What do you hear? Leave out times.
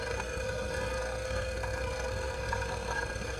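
IBM WDA-L42 40MB single-platter hard drive seeking rapidly under a random-seek test: a dense chatter of head movements over the steady hum of its 3,600 rpm spindle.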